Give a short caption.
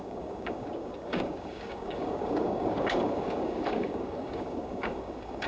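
Steady rumble of a moving train carriage, with several sharp clicks and knocks scattered through it.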